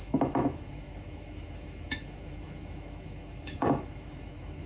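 A few light taps and clicks as plum quarters are picked out of a ceramic dish and set onto cake batter in a baking tray. There is a click and two quick knocks at the start, and one sharper knock later on.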